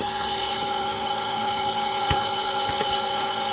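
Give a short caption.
Battery-powered electric transfer pump running steadily with an even hum, pumping purified engine oil from a drum into a truck's fuel tank.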